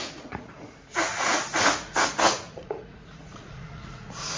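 A person blowing hard through the lips: forceful puffs of breath, a longer one at the start, then a quick run of several short puffs about a second in, and another near the end.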